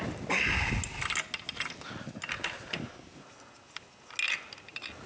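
Metal clatter of a wrench and clutch holder tool on the clutch hub of a 2008 Yamaha YZF-R6 engine as the clutch basket's main nut comes off. There is a loud rattle about half a second in, then scattered light metallic clicks, then one sharp clink a little past four seconds.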